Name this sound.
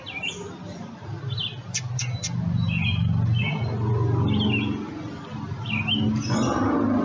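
bird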